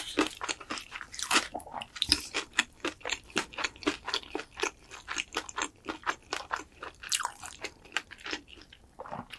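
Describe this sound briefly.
Close-miked crunching and chewing of crispy fried food, a rapid, irregular run of sharp crackles with each bite.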